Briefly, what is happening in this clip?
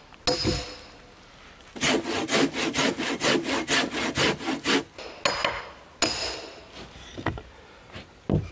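Handsaw cutting a square timber beam by hand, in four bursts of quick back-and-forth strokes.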